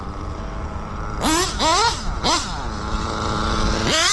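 Modded Novarossi P5-based .21 nitro engine on a Reds 2104 tuned pipe, in a 1/8-scale RC buggy: three quick throttle blips that rise and fall, a drop to a low steady idle, then a sharp climb to sustained high revs about four seconds in.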